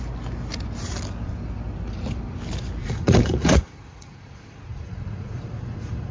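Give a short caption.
Grapevine leaves rustling and brushing against a handheld phone's microphone, with handling noise over a low wind rumble.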